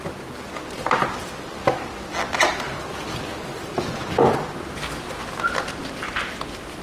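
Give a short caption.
Hard plastic air filter housing and intake ducting of a Skoda Octavia 1.2 turbo engine being unclipped and pulled off by hand.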